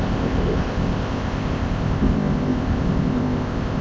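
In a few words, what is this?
road traffic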